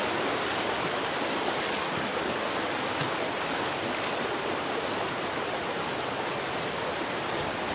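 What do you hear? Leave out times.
Swift, shallow river water rushing over rocks, a steady rush of water noise.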